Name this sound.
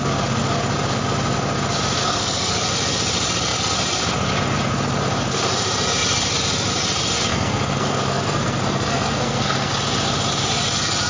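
circular saw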